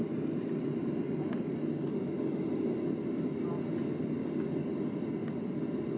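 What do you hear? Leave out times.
Steady cabin noise of a Boeing 737-300 taxiing, its CFM56 turbofan engines running at idle, heard from inside the cabin by a window over the wing: an even low rumble with no change in level.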